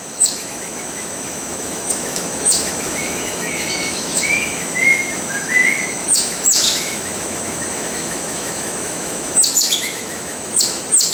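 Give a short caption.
Geoffroy's tamarins chirping: many short, very high-pitched calls that drop in pitch, some in quick clusters of two or three. A steady high insect drone runs under them.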